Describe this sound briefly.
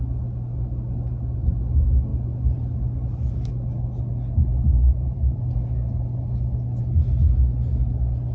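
Low steady rumble and hum of a Sapsan high-speed electric train (Siemens Velaro RUS) running on the rails, heard from inside the passenger car.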